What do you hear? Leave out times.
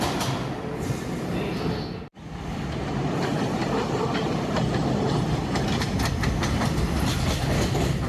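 New York City subway train of R62A cars running, its wheels clicking over the rail joints amid a steady rumble.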